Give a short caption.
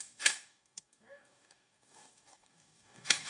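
Airsoft rifle firing single shots, sharp cracks.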